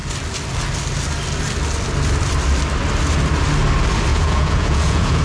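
Clear plastic bag crinkling as wheat flour is poured from it into a plastic tub, over a low rumble that grows louder.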